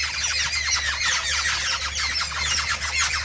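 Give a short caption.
A dense chorus of many birds calling at once.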